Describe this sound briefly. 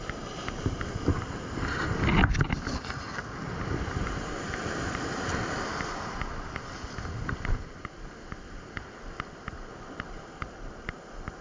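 Ocean surf washing onto the beach, with wind buffeting the microphone.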